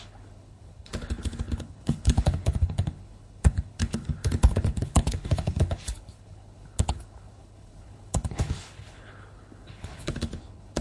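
Typing on a computer keyboard: a quick run of keystrokes, then a few scattered key presses near the end.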